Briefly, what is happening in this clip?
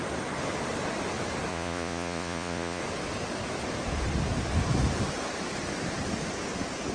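Ocean surf washing up a sandy beach: a steady rush of small breaking waves.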